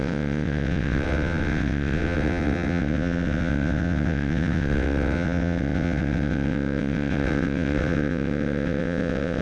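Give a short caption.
Yamaha R1 sportbike's crossplane inline-four engine heard onboard under steady throttle.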